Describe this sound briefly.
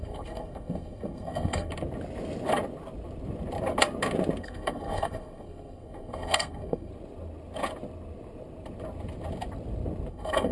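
Sailboat headsail being hoisted into its roller-furler foil: scattered sharp clicks and knocks of the rigging hardware over steady wind and sea noise.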